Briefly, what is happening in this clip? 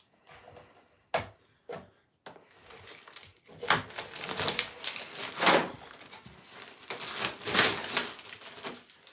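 Packaging wrapper crinkling and rustling in several spells as a snowboard is unwrapped and handled, with a few light knocks between.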